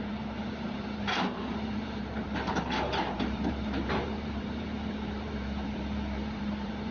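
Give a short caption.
Hitachi Zaxis 200 excavator's diesel engine running with a steady hum.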